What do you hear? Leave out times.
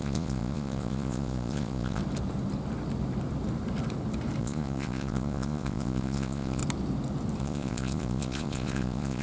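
Several cats eating from plastic trays: many small, irregular clicks of chewing and lapping throughout, over a steady low background rumble.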